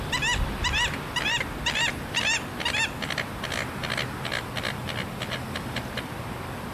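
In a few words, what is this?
waterfowl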